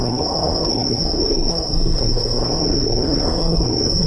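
Night insects singing in one steady, unbroken high-pitched trill, with a low steady hum beneath.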